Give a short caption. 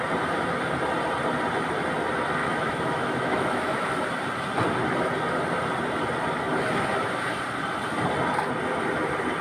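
Sheepskin fleshing machine running: its spinning bladed cylinder and water spray make a loud, steady mechanical noise, with a few brief knocks scattered through it.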